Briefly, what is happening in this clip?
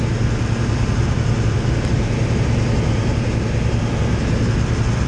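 Single-engine Tecnam light aircraft's piston engine and propeller running steadily, heard inside the cockpit as an even low hum with air noise over it.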